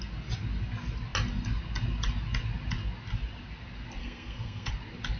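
A string of about a dozen light, irregularly spaced computer clicks as presentation slides are clicked through, over a faint low hum.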